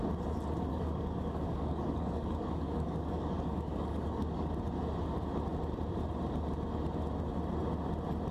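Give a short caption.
Steady cabin drone of an Airbus A320 in climb, heard inside the cabin by the wing: the CFM56 turbofan engines' low hum under the rush of airflow, unchanging throughout.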